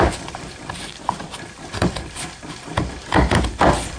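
Hoof knife slicing and scraping the bar of a horse's hoof: a few short, crisp cuts, with a quick cluster of them about three and a half seconds in.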